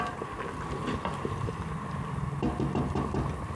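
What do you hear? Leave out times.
Spiced chicken broth bubbling at a boil in an open pressure cooker, with a spoon knocking and clinking against the pot now and then as the chilli and turmeric are stirred in.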